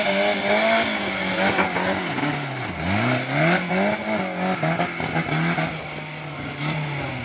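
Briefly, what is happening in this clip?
Off-road buggy's engine revving hard up and down as the buggy claws up a steep dirt bank.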